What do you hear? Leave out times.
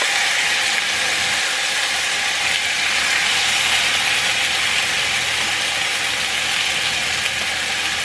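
Chipotle-marinated chicken sizzling in hot olive oil in a cast-iron skillet.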